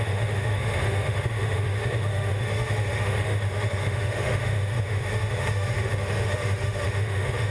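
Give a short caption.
Jet engine and rushing airflow heard from inside the cockpit of a jet aircraft in flight: a loud, steady drone with a strong low hum.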